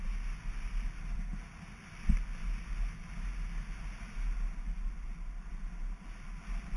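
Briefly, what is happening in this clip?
Specialized Enduro mountain bike rolling fast down a gravel trail, heard through a chest-mounted action camera: steady wind rush and tyre rumble, with scattered knocks and rattles as the bike hits bumps.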